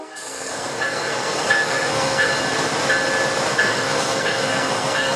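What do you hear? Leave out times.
VIA Rail P42DC diesel locomotive hauling a passenger train past the platform, its engine running, with a horn sounding and wheels clicking over the rail joints.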